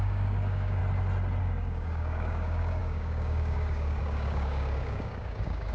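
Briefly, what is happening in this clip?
Zetor 6211 tractor's diesel engine running steadily under load while pulling a plough.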